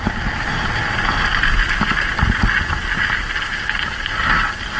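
Mountain bike rolling fast down a loose gravel singletrack: tyres crunching over dirt and stones, with occasional sharp knocks from the bike and wind buffeting the microphone.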